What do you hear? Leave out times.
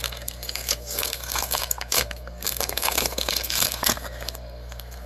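Foil wrapper of a Pokémon card booster pack being torn open and crinkled by hand.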